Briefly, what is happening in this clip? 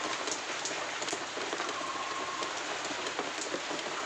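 Steady hiss of rain.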